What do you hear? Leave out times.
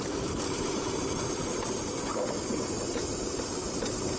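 Wheeled summer bobsled running down a stainless-steel trough track.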